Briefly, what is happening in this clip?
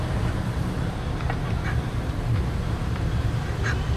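A steady low background rumble.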